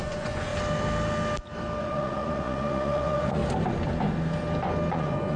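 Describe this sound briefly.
Overhead hay crane running along its rails over the hay-drying boxes: a steady electric motor whine over rumbling and clattering from the trolley and grab, with a few sharp knocks.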